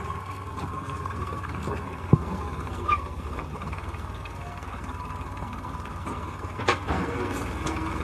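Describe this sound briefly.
Tractor diesel engine running.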